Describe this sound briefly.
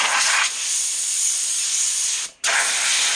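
Airbrush spraying paint.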